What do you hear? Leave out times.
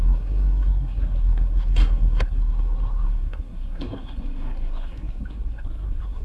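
Steady low rumble of a car's engine and road noise as heard through a dashcam inside the cabin, driving slowly in rain, with scattered light ticks and taps throughout.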